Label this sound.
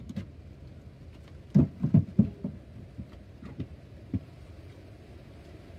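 footsteps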